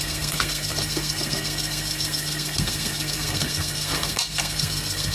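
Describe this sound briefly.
Powered-up Peak KA-200 transistor stereo amplifier with a steady low hum, broken by sharp clicks and pops as a test lead is moved onto its input wiring; three stand out.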